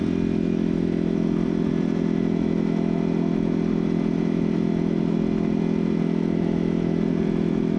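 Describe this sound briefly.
Yamaha Grizzly ATV's single-cylinder four-stroke engine running steadily at cruising speed.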